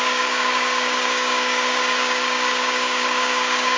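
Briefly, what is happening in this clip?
A homemade angle-magnet pulse motor, a Bedini SG-style magnet rotor driven by pulsed coils, running at steady speed with a constant whine.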